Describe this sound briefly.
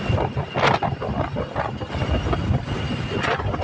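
Motorcycle tricycle's engine running steadily on the move.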